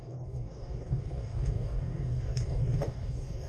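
Steady low rumble of wind and ground vibration picked up by a camera mounted on the handlebars of a cyclocross bike ridden fast over rough ground, with scattered clicks and rattles from the bike.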